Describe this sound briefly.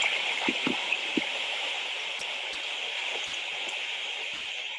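Steady rush of a forest waterfall and stream from a nature video, heard through a video call's shared audio.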